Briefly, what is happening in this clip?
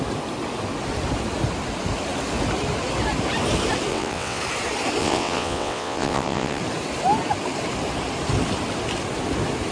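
River water rushing steadily, with wind noise on the microphone.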